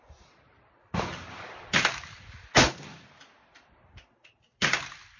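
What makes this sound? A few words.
rifle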